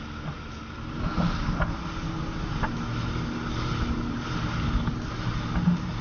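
Jet ski engine running at speed on open water, with rushing wind and spray, getting louder about a second in as it accelerates. A few short knocks stand out, the loudest near the end.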